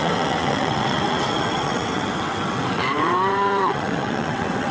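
A cow moos once, about three seconds in: a single call just under a second long that rises and then falls in pitch. Under it runs a steady rushing noise.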